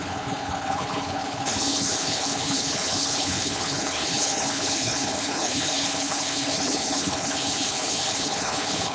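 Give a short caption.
Gravity-feed paint spray gun spraying black paint onto a motorcycle fuel tank.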